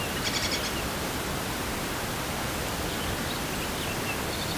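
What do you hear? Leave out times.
Steady hiss from a trail camera's microphone, with faint high bird chirps scattered through it. Three short harsh, rasping calls of a Steller's jay stand out.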